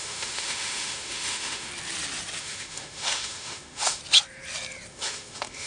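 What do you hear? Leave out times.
Crushed shell bait clattering and scraping in a metal bowl as fingers stir through it.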